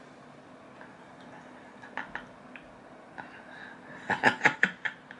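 Strawberry dipped into a small glass jar of Nutella, making a few light clicks and knocks against the glass, with a quick cluster of them about four seconds in.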